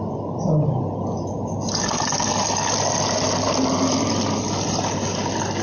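Water filling a bottle: a steady splashing hiss that grows fuller and brighter about two seconds in.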